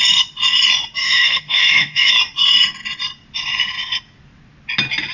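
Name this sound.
knife on plate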